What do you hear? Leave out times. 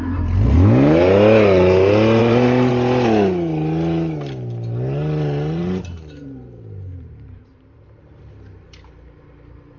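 Off-road 4x4 engine revving hard under load in two long pushes, the revs surging and wavering as the wheels spin and throw dirt.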